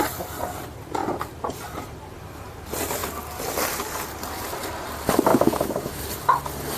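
Handfuls of chopped papaya leaves being scooped off a wooden board and dropped into a rubber bucket, rustling and crunching in irregular bursts. In the second half a sack rustles as it is set down beside the bucket.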